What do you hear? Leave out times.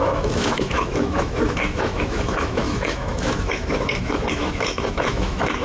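Close-miked mukbang mouth sounds.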